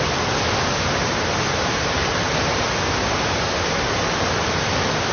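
Steady, unbroken rushing of running water in a snowy mountain gorge.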